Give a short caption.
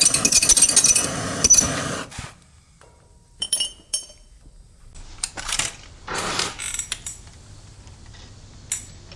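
Metal hand tools and small metal fittings clattering and clinking as they are handled.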